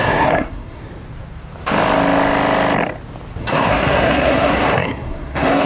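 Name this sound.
sprayer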